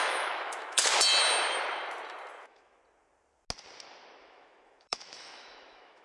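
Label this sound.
rifle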